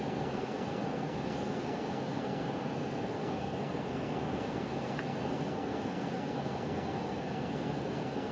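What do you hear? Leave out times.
A concrete pile pump feeding machine running: the pile pump pushes concrete into a steel pile mould while the metering trolley carries the mould along its track. The noise is loud, steady and unbroken.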